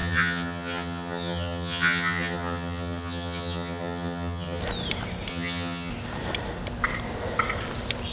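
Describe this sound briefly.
Hunter's turkey call run as hen turkey yelping and cutting: several quick runs of rapid notes.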